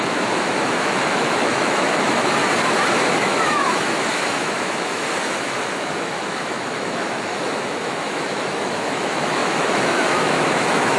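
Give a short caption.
Waves washing.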